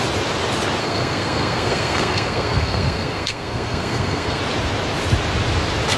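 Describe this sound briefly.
Outdoor garden ambience.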